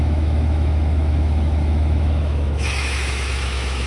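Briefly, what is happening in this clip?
Borewell drilling rig's engine and air compressor running steadily with a low hum.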